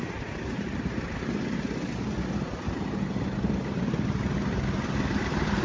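Steady outdoor engine noise with a wide hiss, growing louder in the second half as a Mercedes-Benz van's engine comes closer and then passes close by near the end.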